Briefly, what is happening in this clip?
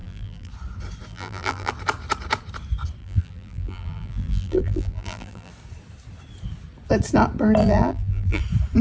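Coarsely ground coffee poured and tapped from a small paper cup through a paper funnel into a clay jebena.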